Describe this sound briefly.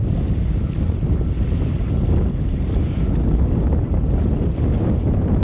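Wind buffeting the microphone: a steady low rumble with no distinct events.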